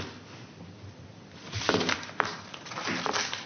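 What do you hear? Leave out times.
Small self-seal cellophane bag crinkling and rustling in the hands as a pin card is sealed inside and the red release strip is peeled off its adhesive flap.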